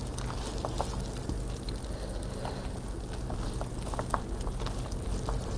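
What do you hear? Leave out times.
Puffed rice being mixed by hand with pea curry on a steel plate: a soft crackling rustle with scattered light clicks, over a steady low hum.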